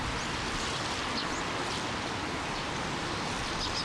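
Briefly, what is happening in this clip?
Steady outdoor hiss of wind and background noise.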